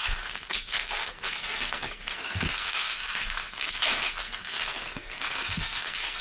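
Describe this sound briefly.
Foil trading-card pack wrappers crinkling and cards being handled, an irregular run of rustles and small clicks.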